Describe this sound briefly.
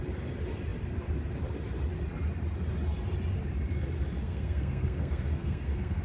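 Covered grain hopper cars of a freight train rolling past: a steady rumble of steel wheels on the rail with rapid clicking.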